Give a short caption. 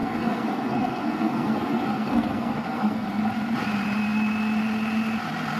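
SQ Professional electric blender's motor running at speed, blending chunks of pineapple and frozen banana in liquid into a smooth juice.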